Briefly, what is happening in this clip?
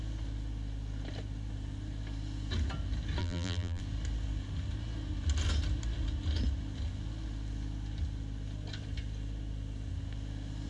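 Cat 304 mini excavator's diesel engine running steadily under load, with frequent sharp cracks and knocks from the bucket working through brush and rock.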